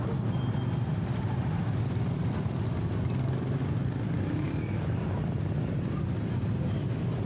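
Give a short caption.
Steady din of engines in congested, crawling traffic, with a low drone.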